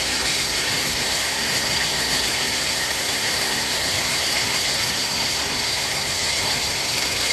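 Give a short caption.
BMW N43 four-cylinder petrol engine idling steadily, heard up close at the injector rail, just after start-up on its freshly fitted fuel injectors and running without issues.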